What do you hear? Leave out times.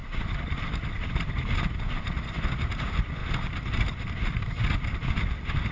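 Wind rushing over a GoPro chest camera's microphone on a galloping rider, a steady low rumble, with the Thoroughbred's hoofbeats on the dirt track underneath.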